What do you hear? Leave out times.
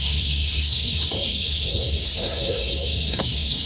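Steady high insect drone of a swamp.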